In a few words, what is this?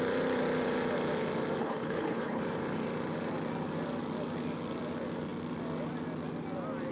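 race boat engine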